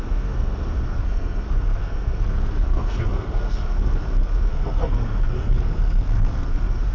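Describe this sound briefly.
Steady in-cabin road noise of a car driving on a snow-covered road, picked up by the dashcam's microphone: a loud, constant low rumble of tyres and engine.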